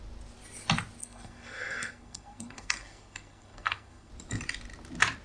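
Computer keyboard typing and mouse clicks: a handful of irregular, separate keystrokes and clicks.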